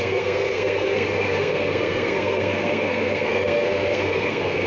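Automatic tunnel car wash heard from inside the car's cabin: water and triple-coat polish spraying steadily onto the glass and body, over a constant low machinery hum.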